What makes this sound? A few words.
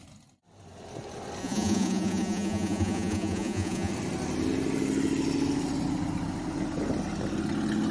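car engine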